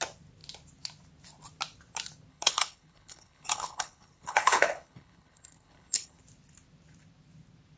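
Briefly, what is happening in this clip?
Scattered sharp clicks and taps from nail polish bottles, brush caps and a plastic lid being handled and unscrewed.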